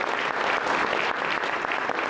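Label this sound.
applause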